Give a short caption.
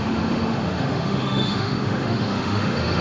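Steady street traffic noise with a continuous low engine hum and faint indistinct voices in the background.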